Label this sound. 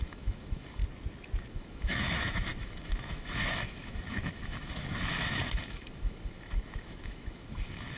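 fish splashing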